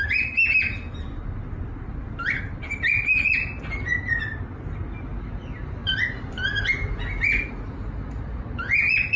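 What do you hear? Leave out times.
Cockatiel singing: short whistled notes, many rising in pitch, in quick phrases of two to four with brief pauses between them.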